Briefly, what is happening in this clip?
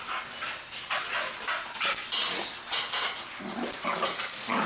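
Dogs, including a pitbull–Labrador mix, play-wrestling on concrete: repeated short scuffling and scrabbling noises.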